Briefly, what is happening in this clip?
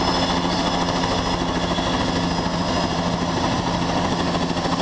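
Crop-dusting helicopter's engine and rotor running loud and close, steady throughout.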